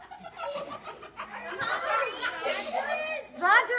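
Indistinct voices talking and laughing, louder in the second half.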